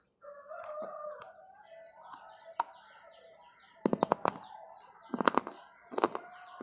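Crisp crunching bites and chews into a hard, brittle bar, starting about three and a half seconds in with three quick crunches and then one every half second or so. Before that, and faintly under it, birds are calling and chirping; the calls sound like a hen clucking.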